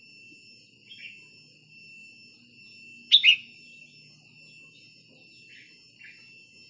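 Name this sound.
bulbul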